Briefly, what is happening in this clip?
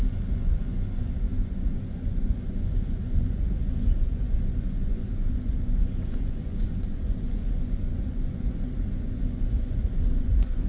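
Car driving, heard from inside the cabin.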